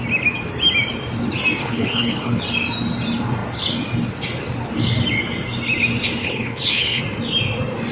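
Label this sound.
bird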